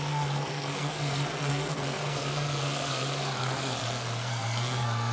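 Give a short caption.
Diesel pulling tractor's engine running hard under full load as it drags the weight sled down the track.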